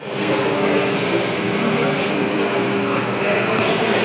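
Ceiling fans running in a large hall, a steady whirring hum with a few low steady tones. It starts abruptly after a split-second dropout.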